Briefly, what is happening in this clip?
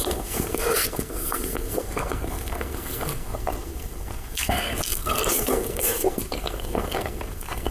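Close-miked chewing and biting of puri soaked in red chicken curry: wet mouth sounds and small clicks.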